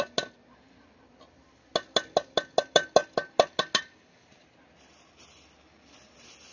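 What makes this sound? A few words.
metal cup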